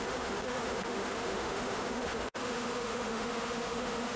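A swarm of honey bees buzzing steadily, with a brief break a little past halfway.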